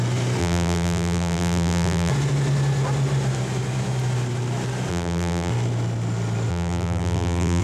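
Engine of a small open utility vehicle running steadily as it drives slowly. It is a low, even hum whose pitch rises a little about two to three seconds in, then eases back.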